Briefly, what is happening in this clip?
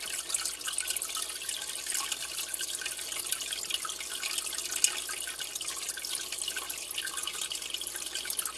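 Aquarium water trickling and dripping steadily, a continuous high patter of many small droplets.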